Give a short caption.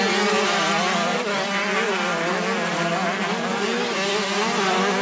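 A pack of 125 cc two-stroke motocross bikes racing past, their engines revving and shifting, with many engine notes overlapping and rising and falling.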